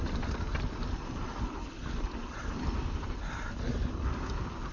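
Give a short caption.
Mountain bike descending a rough bike-park trail at speed. Wind roars steadily on the microphone, and the bike rattles and knocks irregularly as it runs over roots and rocks.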